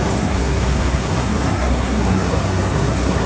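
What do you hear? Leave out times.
Mitsubishi Lancer Evolution VII GT-A's turbocharged 4G63 inline-four idling steadily, heard from in front of the car.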